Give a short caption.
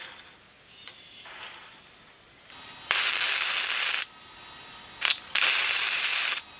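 Steel bolts clinking as they are handled.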